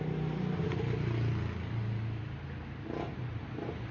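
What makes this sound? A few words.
rumble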